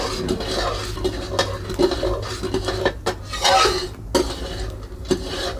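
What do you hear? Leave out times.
Flat metal spatula scraping and knocking against the sides of a steel kadhai as it stirs boiling sugar syrup, in irregular strokes.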